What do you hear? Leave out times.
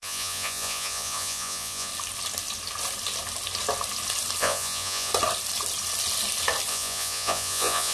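Garlic and sliced onions sizzling in hot oil in an aluminium pot, stirred with a metal ladle that scrapes and knocks against the pot in many short strokes.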